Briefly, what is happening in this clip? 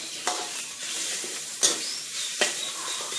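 Metal spatula scraping and clinking against a steel wok in irregular strokes as pork belly and red curry paste are stir-fried in oil, with a steady sizzle underneath; the heat is low.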